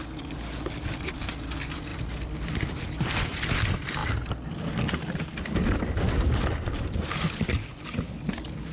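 Twigs, branches and dry leaves crackling and snapping in irregular bursts as brush is broken and pushed aside by hand.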